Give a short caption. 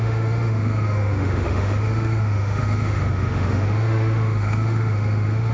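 Can-Am Commander side-by-side's V-twin engine running steadily under way on a snowy dirt track.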